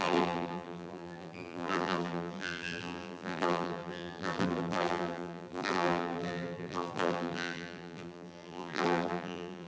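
Squash ball cracking off rackets and the walls in a fast rally, about one sharp knock a second with a short echo after each, and brief shoe squeaks on the court floor as the players lunge.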